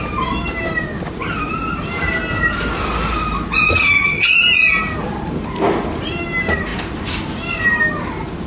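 Chihuahua–Miniature Dachshund cross puppy whimpering in a run of short, high, falling squeaks, with two louder whines about three and a half and four and a half seconds in.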